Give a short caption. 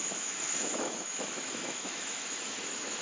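Aircraft jet engine noise.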